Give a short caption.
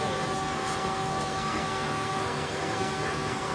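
A vehicle horn, plausibly the burning school bus's own, sounding continuously in one unchanging tone, with faint crackling and distant voices under it.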